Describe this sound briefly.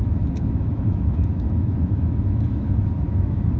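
Steady low drone of an airliner cabin in flight, with a few light clicks from a metal seatbelt buckle being handled.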